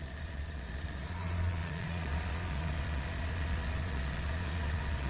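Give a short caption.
Engine running on wood gas at a steady idle.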